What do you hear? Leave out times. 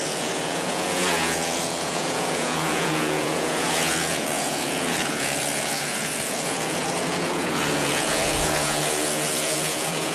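Four-stroke 150cc underbone race motorcycles running hard, several engines at once, their pitch repeatedly climbing under throttle and dropping back.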